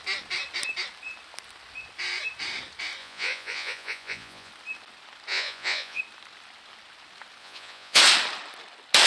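Ducks quacking in a rapid run at first, then a few scattered calls, followed near the end by three shotgun shots about a second apart, each ringing out and fading.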